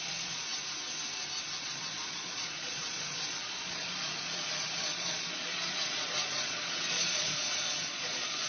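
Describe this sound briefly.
DeWalt angle grinder with a flap disc grinding a metal inlet manifold flange. It is taking the old tube stubs back flush, and its scraping hiss swells and dips as the disc is pressed on and eased off over a steady motor hum.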